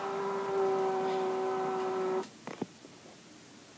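Somfy battery-operated R-28 tubular motor raising a Roman shade, its lift cords winding onto the tube: a steady hum that stops abruptly about two and a half seconds in, followed by two faint clicks.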